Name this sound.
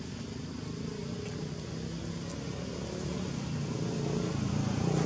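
vehicle engine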